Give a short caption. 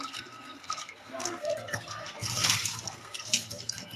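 Hands scrubbing a white marble-coated non-stick fry pan in a stainless-steel sink.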